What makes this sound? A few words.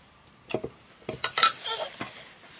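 dishes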